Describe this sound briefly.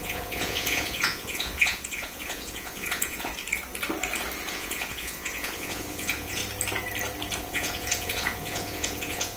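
Chihuahua puppy lapping water from a bowl: a faint run of small wet clicks, over a steady low hum.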